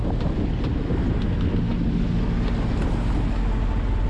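Boat engine idling at the pier, a steady low running sound, with wind buffeting the microphone.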